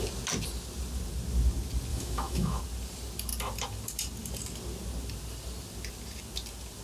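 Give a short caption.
Scattered small clicks, ticks and rustles of hands, pliers, dial cord and solder wire being worked on a valve radio chassis while the new dial cord is pulled through with the solder wire as a guide.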